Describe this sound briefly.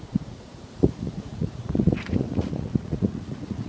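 Wind buffeting the microphone of a handheld camera outdoors, an uneven low rumble with irregular thumps.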